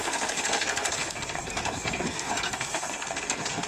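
Corn chopper driven by a mule walking a treadmill power: a fast, even mechanical clatter of the gearing and cutter knives as corn stalks are fed in.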